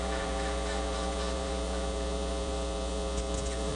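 Steady, low-level electrical mains hum: a constant buzz with a ladder of evenly spaced overtones. It is electrical noise in the audio feed, heard in the gap after the video's soundtrack ends.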